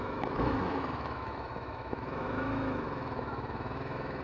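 BMW G 310 GS single-cylinder engine running at low revs, rising briefly and falling back near the middle. A single sharp click about half a second in.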